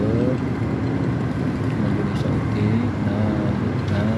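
Steady outdoor background noise with the faint voices of people calling out now and then.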